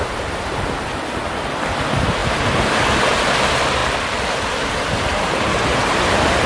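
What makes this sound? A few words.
ocean waves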